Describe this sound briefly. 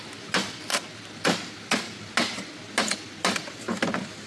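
Machete chopping green bamboo poles laid over a log.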